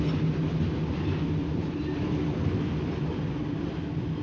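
Diesel locomotives, an Alstom Class M9 working with a Class M5b, running past close by: a loud, steady engine drone with a low hum over rail noise.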